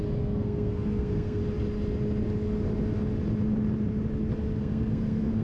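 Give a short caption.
Sport motorcycle engine running hard at highway speed with heavy wind rush, its pitch rising slowly as it speeds up.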